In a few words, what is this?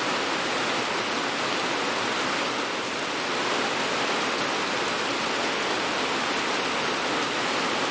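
rain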